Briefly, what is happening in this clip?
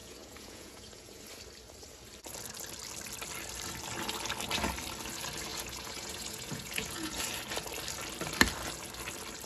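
Chickpea stew gravy being ladled from a pot and poured into an aluminium foil tray: liquid sloshing and dribbling, with a few sharp knocks of the ladle.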